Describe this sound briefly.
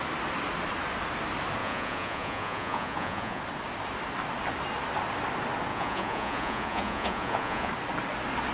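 Road traffic on a city street: cars passing in a steady stream, the noise swelling and fading as they go by.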